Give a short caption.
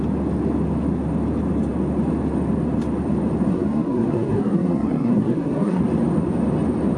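Steady cabin noise of an Airbus A320-214 in cruise, heard from inside the cabin: an even rush of airflow and engine drone, with faint steady hums above it.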